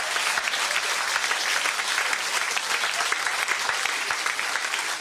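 Live audience applauding: dense, steady clapping from many hands.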